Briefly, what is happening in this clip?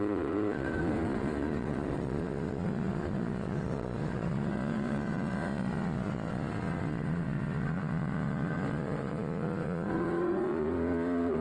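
Yamaha R1 inline-four race engine heard onboard, pulling hard with its pitch climbing for most of the run down the straight.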